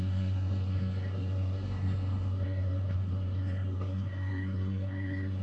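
Komatsu tracked excavator's diesel engine running steadily, with its high-pitched travel alarm beeping a little more than once a second.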